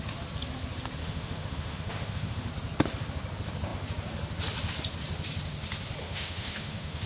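A few short, high, falling chirps over faint outdoor ambience, the loudest about four and a half seconds in.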